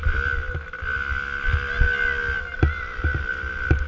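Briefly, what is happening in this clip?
Small 65 cc two-stroke motocross bike engine revving up and down again and again as it is ridden, heard close up, with frequent low thumps and some wind on the microphone.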